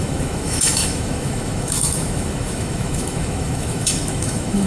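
Crab shell being picked apart by hand over a plate, with four short, sharp clicks of shell cracking and clinking on the plate, spaced a second or two apart.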